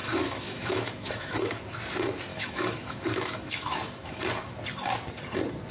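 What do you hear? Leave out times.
Hard clear ice being bitten and chewed.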